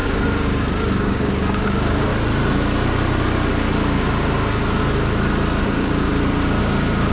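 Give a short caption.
Small tractor engine running steadily at an even speed, with no break.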